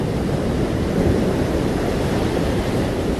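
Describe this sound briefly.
Wind rumbling on the microphone over surf for most of the clip.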